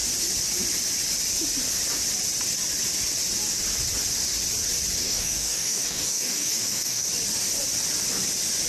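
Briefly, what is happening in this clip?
A chorus of cicadas buzzing steadily, a continuous high-pitched drone that doesn't let up.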